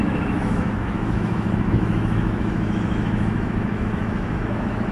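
Steady low rumble of city traffic with a constant low hum.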